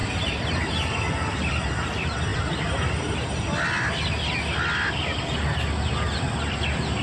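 Birds calling: many short high chirps, and two louder, harsh calls about a second apart midway, over a steady low rumble.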